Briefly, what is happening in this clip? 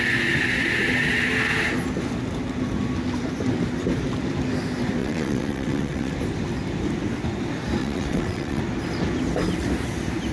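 Sydney Trains Waratah double-deck electric train pulling out and running past, wheels rumbling and clicking over the rails.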